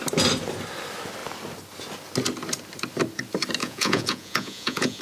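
Screwdriver working a small screw into the metal chassis of a Yamaha CD-640 CD player's drive section: irregular small clicks and scrapes of metal on metal, coming thicker from about two seconds in.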